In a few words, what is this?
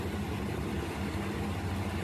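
boat engine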